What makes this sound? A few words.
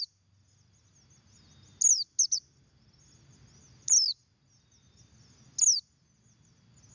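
white-eye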